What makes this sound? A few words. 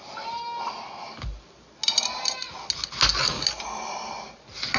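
plate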